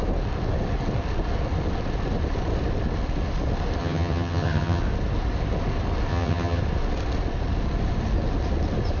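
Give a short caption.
Wind rushing over the microphone of a camera riding on a road bike, with tyre noise on tarmac.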